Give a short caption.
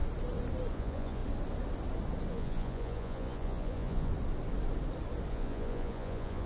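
Steady beach ambience: an even, unbroken rumble and hiss of breaking surf.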